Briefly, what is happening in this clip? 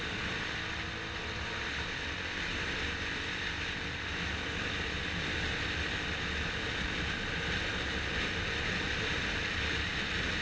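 Motorcycle ride in traffic heard from a helmet-mounted camera: a steady rush of wind and road noise over the engine's low drone.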